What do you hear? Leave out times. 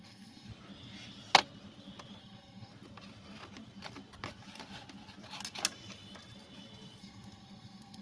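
Cardboard toy box and its packaging being handled and opened.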